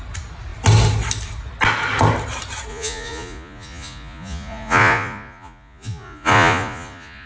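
Steel cleaver chopping leaves on a wooden cutting board: six sharp chops, spaced irregularly about a second or more apart, each dying away quickly.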